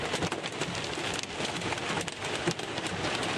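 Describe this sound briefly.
Heavy rain mixed with small hail pelting the car's roof and windshield, heard from inside the cabin: a dense, steady hiss full of sharp ticks. It makes noise, but the hail is not big.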